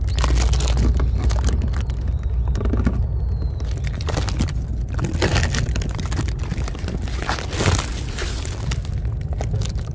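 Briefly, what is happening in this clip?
Irregular crackling, scraping and rustling of a camera being handled inside a drainage pipe, rubbing against the pipe wall and dry leaves, with many sharp clicks over a low steady hum.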